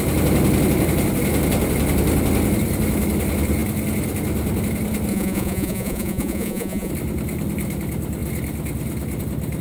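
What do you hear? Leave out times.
Consul 16 kg top-load washing machine in its spin cycle with a heavy load of rugs.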